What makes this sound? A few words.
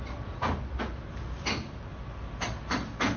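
hammer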